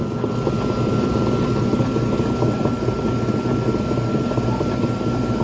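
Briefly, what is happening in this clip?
Consul 7.5 kg top-load washing machine running on its side, its motor and belt-driven transmission giving a very loud steady scraping rumble with a thin high whine over it. Only the agitator is turning while the basket stays still, a fault the owner is tracing to the brake actuator not pulling far enough.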